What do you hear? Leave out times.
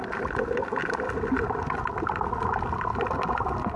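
Underwater sound picked up by a submerged camera: water gurgling and swirling around it, with a steady crackle of many sharp clicks.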